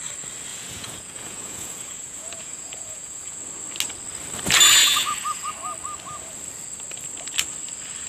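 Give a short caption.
Baitcasting reel cast: a sharp click.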